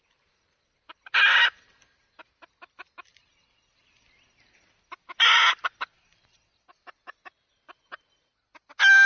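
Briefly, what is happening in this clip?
Red junglefowl hen calling.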